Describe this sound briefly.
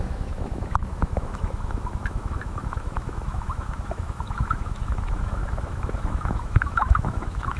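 Lake water splashing and sloshing as a largemouth bass is held in the water by its lower jaw, with wind noise on the microphone.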